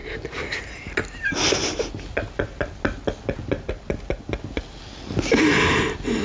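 A man's voice without words, breaking into a run of short, rhythmic breathy pulses at about six a second, like convulsive sobbing or laughing. Near the end comes a loud, drawn-out breathy cry.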